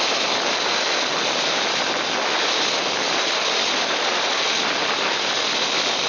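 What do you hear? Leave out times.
Dirt bike engine running while riding along a trail, mixed with a steady rush of wind and road noise on the helmet-mounted camera.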